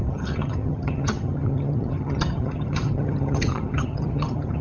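A person chewing french fries close to the microphone, with irregular mouth clicks through the chewing.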